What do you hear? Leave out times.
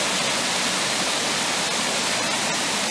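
Saruo Falls, a tall waterfall and the stepped cascade below it, rushing steadily.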